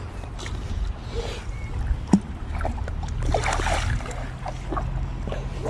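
A carp thrashing at the surface as it is scooped into a landing net, with a short burst of splashing about three and a half seconds in.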